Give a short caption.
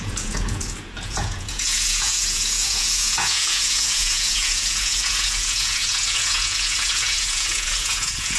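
Threadfin fish fillet sizzling as it pan-fries in hot oil in a wok.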